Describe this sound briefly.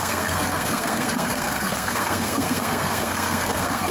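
Small shallow stream flowing steadily over a low drop into a pool: continuous trickling and splashing water.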